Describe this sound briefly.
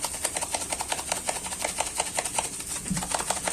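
Cauliflower and onion frying in a pan with no water added: rapid crackling ticks over a steady high hiss.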